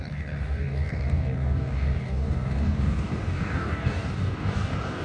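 Pickup truck engine running hard under load as the truck climbs a steep sand dune in four-wheel-drive high range. The low rumble is steady, and in the second half a whine rises and then falls.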